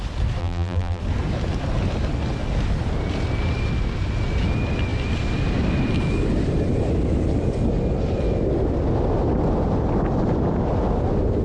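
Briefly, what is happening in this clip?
Wind buffeting the microphone of a camera carried by a skier moving downhill.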